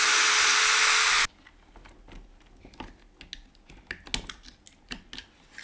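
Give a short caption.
An electric drill spins up and bores into a metal weight.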